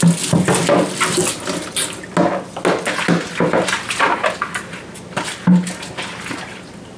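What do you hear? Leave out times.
Dishes knocking and clattering as bowls are handled in a stainless steel kitchen sink, with water splashing.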